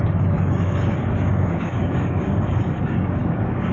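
Steady low rumble of road and engine noise inside a moving passenger van's cabin.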